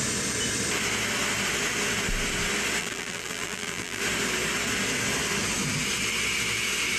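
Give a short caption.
CNC machining centre drilling and tapping holes, with the spindle running and flood coolant spraying, heard as a steady hiss.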